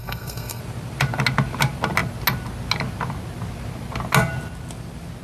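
A few light, irregular metal clicks as a socket tool is fitted over a motorcycle clutch centre nut, then one loud sharp crack about four seconds in as the tight nut breaks free.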